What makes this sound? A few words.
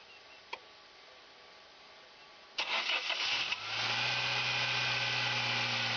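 car engine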